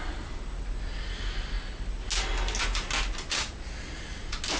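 Handling of a steel adjustable wrench in its wrap: a quick run of short, sharp clicks and rustles about two and a half seconds in, then two more near the end.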